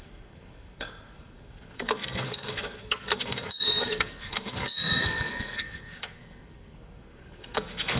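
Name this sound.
small engine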